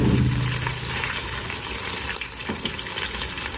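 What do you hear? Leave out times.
Chicken tacos shallow-frying in oil in a skillet, a steady sizzle, with a few sharp knocks and clatters.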